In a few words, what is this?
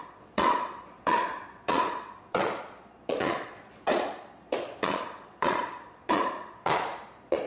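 pickleball paddle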